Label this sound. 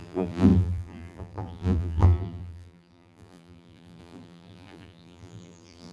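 knocks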